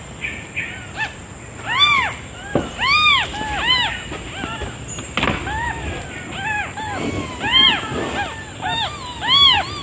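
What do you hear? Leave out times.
Several newborn kittens mewing over and over, short high mews that rise and fall in pitch and often overlap one another: hungry kittens calling for their mother.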